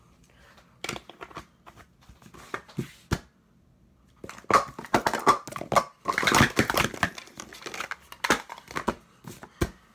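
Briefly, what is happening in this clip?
Plastic sport-stacking cups (Speed Stacks) rapidly stacked and unstacked on a stack mat during timed stacking runs: fast, dense clattering and clicking of cups knocking together. A few scattered clicks come first.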